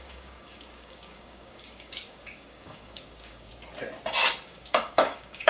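Chef's knife cutting into a whole peeled onion on a cutting board: a few sharp knocks of the blade against the board in the last two seconds, the loudest near the end.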